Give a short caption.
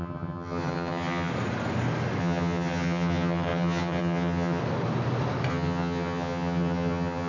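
City street traffic noise.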